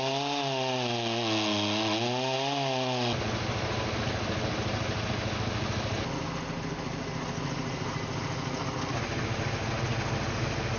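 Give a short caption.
Chainsaw cutting through the trunk of a large Nordmann fir.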